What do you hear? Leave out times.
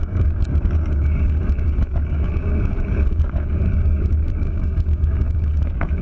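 Bicycle rolling along a gravel road, heard from a camera mounted on the bike: a loud, steady low rumble of tyre and wind noise, with a few brief clicks and rattles.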